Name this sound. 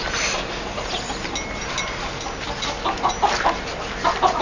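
chicken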